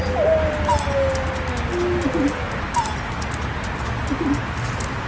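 A dove cooing: one long coo that jumps up and then slides slowly down, followed by a few short lower coos that grow fainter. A low steady hum runs underneath.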